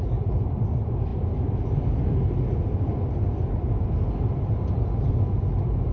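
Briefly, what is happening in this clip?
Steady low rumble of a Hyundai Rotem HRCS2 electric multiple unit running along the track, heard from on board.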